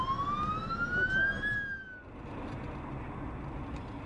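Ambulance siren wailing in a slow rise and fall, rising to its peak then starting to fall before cutting off abruptly about two seconds in. After that, steady engine and road noise from inside a car.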